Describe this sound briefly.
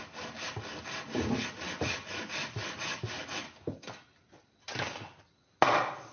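A wooden furniture frame being rubbed down by hand: a quick run of short scraping strokes.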